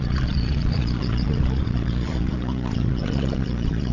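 Fast river current pouring and trickling past a floating raft, with a steady low hum underneath.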